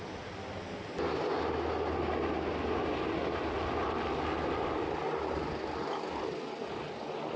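Engine noise with a steady low hum that comes in suddenly about half a second in, stays loud for a few seconds, then slowly fades.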